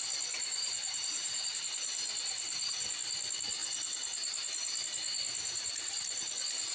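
Night insects, crickets, trilling steadily in several high-pitched bands, the highest a fast, even pulsing trill. A few light clicks come about five and a half to six and a half seconds in.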